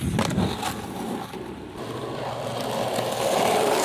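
Skateboard landing with a sharp clack about half a second in, then its wheels rolling over asphalt, the rolling noise growing louder toward the end.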